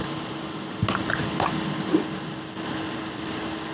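Scattered computer keyboard keystrokes and mouse clicks, about seven sharp taps spread unevenly over a few seconds, over a faint steady hum.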